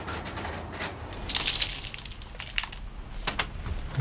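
Rustling and crinkling of things being handled, with scattered soft clicks and scrapes, the busiest stretch about one and a half seconds in.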